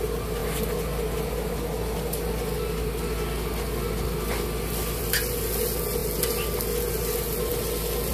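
Food sizzling on a flat-top griddle under a steady low hum, with a few sharp clicks of metal tongs and spatula against the griddle and steel trays.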